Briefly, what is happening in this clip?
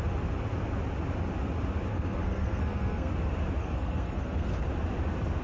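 Daewoo FX116 bus heard from inside the cabin, cruising through a road tunnel: a steady low engine drone mixed with road and tunnel noise.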